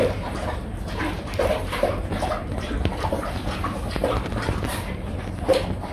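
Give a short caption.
Rottweilers eating soaked dry dog food from stainless steel bowls: irregular chewing, licking and lapping, with scattered sharper knocks and clicks against the bowls.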